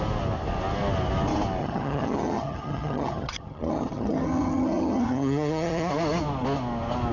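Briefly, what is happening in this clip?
2005 Yamaha YZ125's two-stroke single-cylinder engine revving up and down continuously as the rider works the throttle through the woods course.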